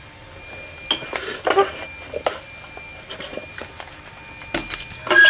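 Metal spoon clinking and scraping against a ceramic bowl as ice cream is scooped out, a few scattered clinks, with a louder cluster near the end.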